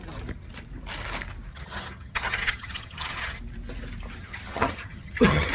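Plastic accessory bags rustling and crinkling as they are handled over a cardboard box, with a few louder bumps near the end.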